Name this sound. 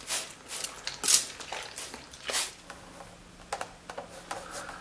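spray bottle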